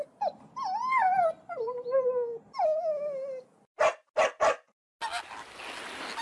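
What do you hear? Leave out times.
A string of different animal calls cut one after another: a series of strong calls and whistling chirps.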